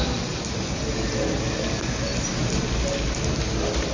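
Steady hiss of a gas burner inside a small metal tandoor box oven, with a single sharp click about two seconds in.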